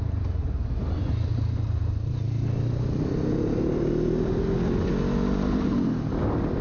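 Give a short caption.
2016 Honda CB500F's parallel-twin engine accelerating at road speed, under steady wind rush on a helmet camera.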